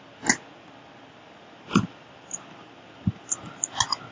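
Computer keyboard keystrokes: two single key presses about a second and a half apart, then a short run of quicker, lighter taps near the end.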